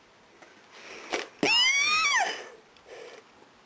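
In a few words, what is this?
shriek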